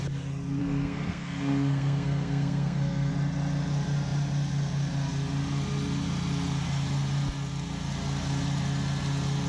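Commercial zero-turn lawn mower engine running steadily at mowing speed.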